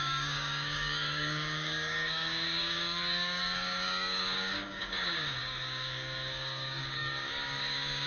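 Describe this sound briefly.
A Trabant race car's two-stroke twin-cylinder engine under hard load, heard from inside the cabin.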